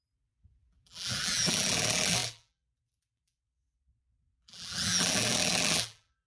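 Aldi Ferrex cordless impact driver driving two screws into wood, each run lasting about a second and a half with a pause between.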